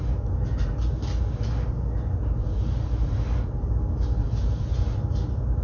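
Breath blown through a drinking straw onto wet acrylic pour paint, in a few airy puffs of a second or so each, over a steady low hum.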